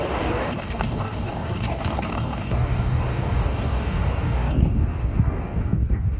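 River water rushing over shallow rapids, heard as a steady wash with a low rumble beneath it. The background changes abruptly about a half, two and a half and four and a half seconds in.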